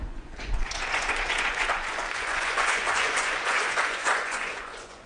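Audience applauding, building up in the first second and tapering off near the end.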